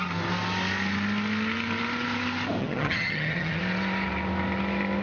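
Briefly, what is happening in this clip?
Drag-racing car engines held at high revs while the rear tyres spin in burnouts, with tyre squeal.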